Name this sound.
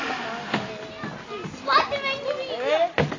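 children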